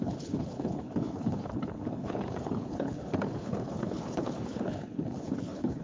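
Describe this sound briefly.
Alpine slide sled running fast down the track: a steady rumble of the sled on the chute with frequent knocks and clatters.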